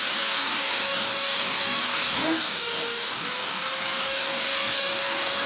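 Steady workshop machine noise: a loud, even hiss with a constant hum whose pitch dips briefly about two seconds in, and a sharper high hiss that comes in for about a second around then.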